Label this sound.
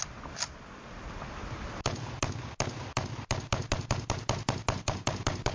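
rifle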